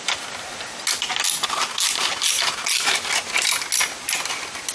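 Piston ring compressor being opened and handled, giving a run of quick metallic clicks and clinks from about a second in.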